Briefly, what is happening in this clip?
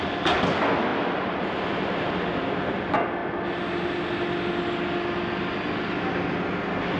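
Cut-to-length line for heavy steel plate running with a steady machine hum, broken by sharp metal clanks of steel plate.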